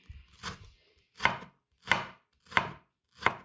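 A broad stainless kitchen knife chopping a red onion on a wooden cutting board: five even chops, about one and a half a second, each a sharp knock of the blade through the onion onto the board.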